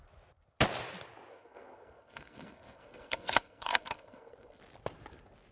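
A single loud rifle shot about a second in, its echo dying away over the next second and a half. A few sharp clicks follow a couple of seconds later.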